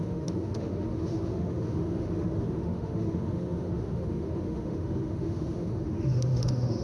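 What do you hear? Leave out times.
Steady low road and engine rumble heard from inside a moving car's cabin.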